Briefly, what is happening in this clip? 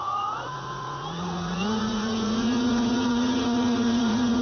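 The motor of an HK BFG radio-controlled glider spools up with a whine that rises in steps as the throttle opens.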